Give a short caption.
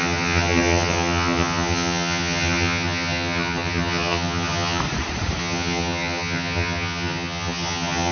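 Sea waves washing and splashing over a rocky shore, swelling and easing as each wave comes in, with wind buffeting the microphone.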